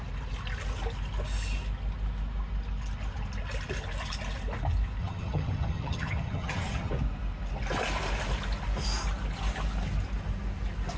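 Lake water splashing and trickling as a swimmer paddles up to a motorboat's stern, with louder splashes about seven and a half seconds in as he reaches the swim ladder.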